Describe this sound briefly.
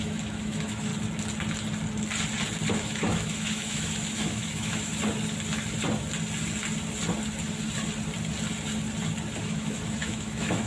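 Cooked rice frying in oil with garlic in a wok, a steady sizzle over a low hum, broken by scattered scrapes and knocks of a spoon and wooden spatula against the pan.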